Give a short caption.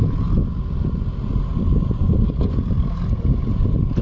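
Small fishing boat's outboard motor running steadily, a low rumble with a thin steady whine above it, a few faint knocks through it.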